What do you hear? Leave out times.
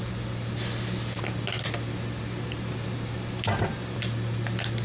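Foil wrapper crinkling and a plastic spatula scraping and tapping as cream cheese is scooped into a ceramic bowl: a handful of sharp clicks and taps.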